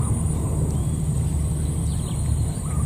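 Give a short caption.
Outdoor background noise: a steady low rumble, a steady high-pitched hum, and faint short calls or squeaks scattered through.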